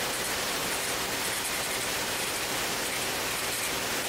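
Felt-tip marker writing on paper: faint, short scratchy strokes in small clusters as a word is written.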